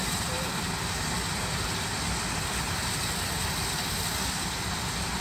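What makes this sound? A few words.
steam shovel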